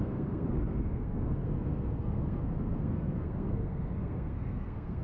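Steady rush of wind and road noise from riding a Honda PCX 160 scooter at cruising speed, with no distinct engine note standing out.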